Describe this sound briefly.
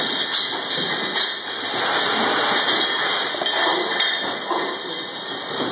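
An automatic bottle labelling machine running, with frequent irregular knocks and clinks of glass bottles moving along its conveyor.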